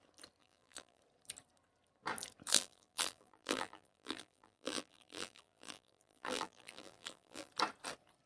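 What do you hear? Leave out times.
Close-miked eating sounds from two people eating rice and fish curry by hand: chewing, crunching and wet mouth smacks. The sounds come as many irregular sharp clicks with short gaps between them.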